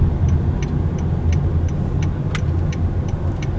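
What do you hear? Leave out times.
Car running on the road, heard from inside the cabin.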